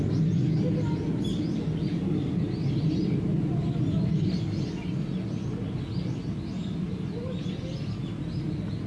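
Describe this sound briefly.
Small birds chirping in many short calls over a steady low hum of outdoor background noise.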